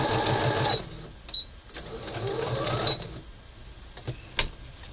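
Electric domestic sewing machine stitching in a fast, steady rhythm that stops about half a second in. It runs again briefly a second later, its motor pitch rising, then stops again. A few light clicks follow.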